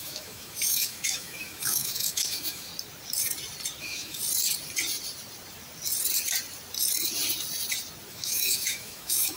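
Scissors cutting cotton fabric in a series of faint short snips, about one a second, trimming the excess cloth from a kurta collar band.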